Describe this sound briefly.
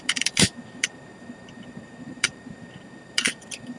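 Small clicks and ticks from handling a spliced mouse cable and its wires in the fingers.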